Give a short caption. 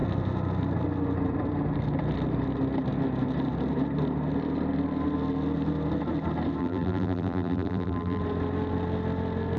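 Arctic Cat Wildcat 1000's big V-twin engine running under way, its pitch rising and falling as the speed changes.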